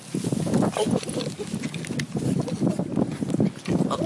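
A dog with its nose close to the microphone, sniffing and snuffling in quick, irregular puffs that start just after the beginning.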